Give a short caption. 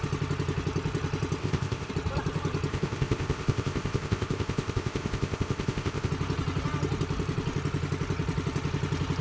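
Small engine of a motorized outrigger boat running steadily with a fast, even putter.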